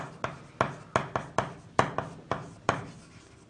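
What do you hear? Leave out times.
Chalk writing on a chalkboard.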